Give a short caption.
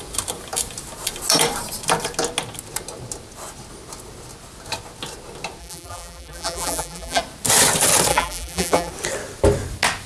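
Irregular clinks, knocks and scraping of thin sheet-metal parts as a cooker's grill-compartment bracket and baffle plate are handled and fitted back into place.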